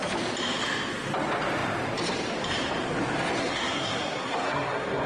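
Hathorn Davey horizontal steam pumping engine running, with a steady mechanical clatter from its rods and valve gear that swells in a regular cycle about every second and a quarter.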